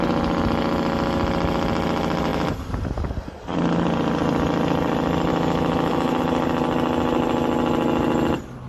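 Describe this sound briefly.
Semi truck with straight stacks running on its engine brake (jake brake): a loud, steady, rapidly pulsing exhaust note in two long stretches.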